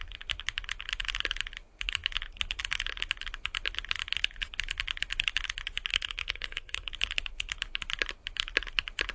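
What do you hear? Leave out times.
Steady fast typing on a mechanical keyboard fitted with lubed Gateron Vermilion Bird linear switches on the letter keys and a lubed JWK Cobalt Blue switch under the spacebar: a dense run of keystroke clacks, broken by a couple of brief pauses.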